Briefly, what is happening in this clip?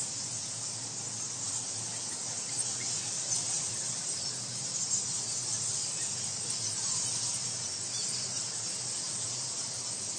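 A large colony of roosting bats squeaking and chattering without pause, a dense mass of many overlapping high-pitched squeals.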